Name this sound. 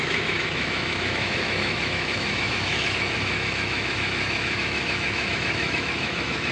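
car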